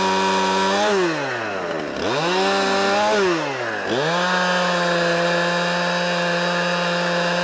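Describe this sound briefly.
Stihl chainsaw cutting through an ash log at full throttle, its freshly hand-filed chain throwing chips. The engine briefly drops off and revs back up several times between cuts.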